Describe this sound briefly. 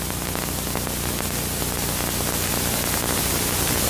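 Steady hiss with a low mains hum from an old analog broadcast recording in a gap with no programme sound.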